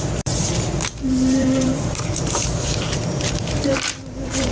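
Indistinct, muffled voices with rustling and handling noise.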